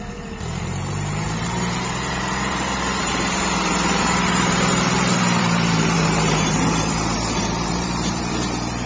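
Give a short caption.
John Deere 5310 tractor's three-cylinder diesel engine working hard as it pulls a heavily loaded sugarcane trolley.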